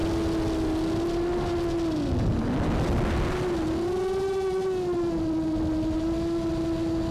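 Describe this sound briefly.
Mini H-frame FPV quadcopter's brushless motors and propellers whining as heard from the onboard camera, the pitch wavering up and down with throttle.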